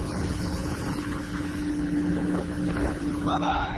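Motorboat under way at speed: the engine runs with a steady drone over the rush of water and wind on the microphone.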